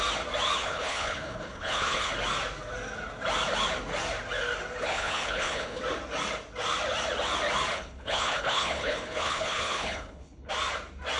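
Small electric motor and drivetrain of a remote-control drift car whirring in bursts as the throttle is worked, dropping out briefly several times.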